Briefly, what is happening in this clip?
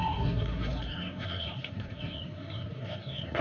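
Free-roaming chickens clucking.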